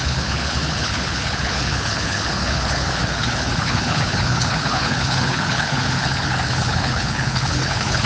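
A German WWII-type armoured half-track with its engine running steadily as it drives slowly past, towing an anti-tank gun.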